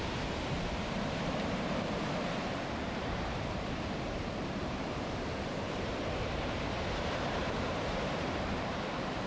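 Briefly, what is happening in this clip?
Surf breaking and washing up a sandy beach: a continuous, steady rush of waves and foam, with wind buffeting the microphone in a low rumble underneath.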